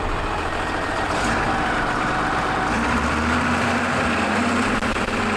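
Wheel loader's diesel engine running close by, its note growing louder and higher about halfway through as it is revved.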